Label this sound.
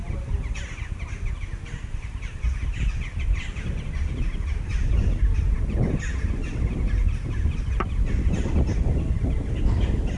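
wind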